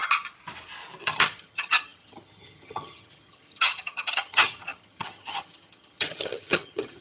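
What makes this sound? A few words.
clattering objects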